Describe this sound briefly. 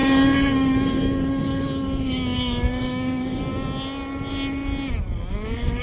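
Radio-controlled catamaran race boat running at speed, its motor a steady high note with many overtones.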